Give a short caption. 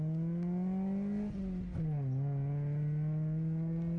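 Honda H22A four-cylinder engine in a fourth-generation Prelude, heard from inside the cabin, accelerating hard with VTEC working.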